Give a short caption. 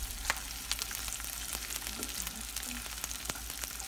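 Chopped onion, garlic and ginger sizzling in hot oil in a nonstick pan while a spatula stirs them, with scattered light taps of the spatula on the pan. The sizzle slowly fades.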